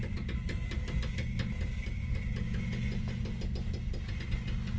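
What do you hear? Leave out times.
Steady low mechanical drone with a fast, even rattle running through it, like a big machine idling.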